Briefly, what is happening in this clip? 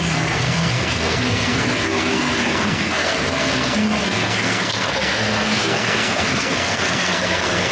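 Water pouring from several spouts into a stone basin, a steady splashing.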